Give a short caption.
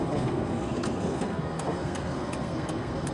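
Car driving in city traffic, heard from inside the cabin: a steady rumble of engine and road noise.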